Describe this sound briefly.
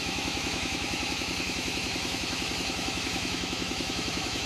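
Vertical band sawmill running steadily, its drive engine keeping up a fast even beat while the blade cuts lengthwise through a waru (sea hibiscus) wood slab.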